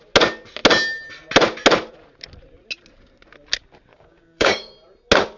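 A fast string of about nine pistol shots, five in quick succession, then a pause of about two and a half seconds, then four more. Steel targets ring briefly when struck.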